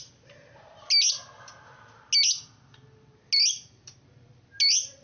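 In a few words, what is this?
lovebird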